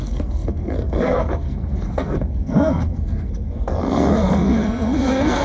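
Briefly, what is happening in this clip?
Rustling, scraping and ripping of the awning's fabric cover and straps as it is wrapped and fastened up against a roof rack, over a steady rumble of wind on the microphone.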